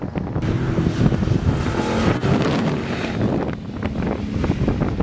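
Off-road race 4x4 engines running hard as the trucks pass at speed over sand, the roar growing louder from about half a second in, under heavy wind buffeting on the microphone.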